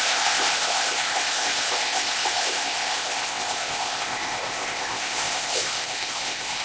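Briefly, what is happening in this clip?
Tomato purée sizzling in hot oil with fried onions in a kadhai as it is stirred with a spatula.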